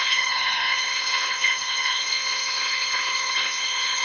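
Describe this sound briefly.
Handheld electric grinder running with a steady high whine as it smooths the edge of a cut sheet-metal disc.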